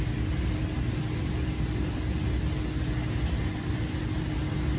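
Steady fan noise: a constant low rumble with a faint, even hum underneath.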